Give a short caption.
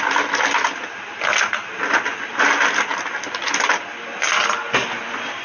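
Batasa, hard sugar drops, being tipped by the handful into a little hot water in a steel wok, clicking and tapping against the metal in repeated bursts.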